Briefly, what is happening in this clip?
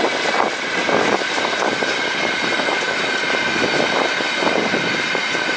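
Freight train of open gondola wagons rolling past: a steady rumble of steel wheels on rail with irregular clacks. A steady high whine runs over it.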